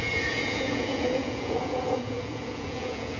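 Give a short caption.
Freight train's loaded container wagons rolling past on the rails in a steady, continuous rumble of wheels, with high squealing tones coming and going.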